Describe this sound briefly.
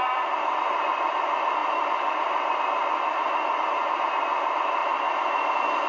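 Sound-decoder diesel engine of a Roco model CD Cargo class 750 locomotive, played through the model's small speaker.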